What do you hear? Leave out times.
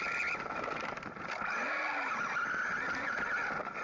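Traxxas Rustler VXL's Velineon brushless motor and drivetrain whining at speed, with the tyres churning over dirt and gravel, heard close-up from a camera riding on the truck.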